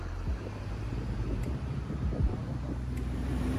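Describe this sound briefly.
Motorcycle engine and road noise while riding in city traffic, with a low, unsteady rumble throughout.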